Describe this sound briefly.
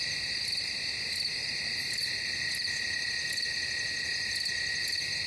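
Chorus of night insects trilling steadily.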